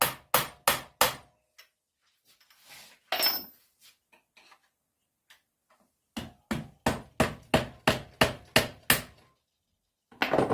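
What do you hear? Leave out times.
Hammer blows on a tool held against the metal motor housing of a motorcycle ABS pump unit clamped in a vice, knocking the motor loose from the pump.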